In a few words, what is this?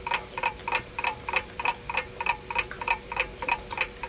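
timer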